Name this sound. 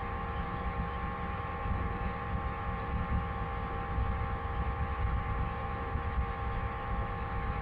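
vehicle interior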